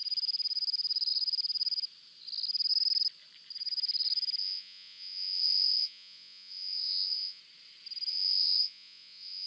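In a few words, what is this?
animal call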